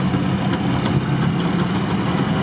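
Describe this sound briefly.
UAZ off-roader's engine and drivetrain heard from inside the cab, running steadily at low speed while the vehicle crawls along a rutted dirt track.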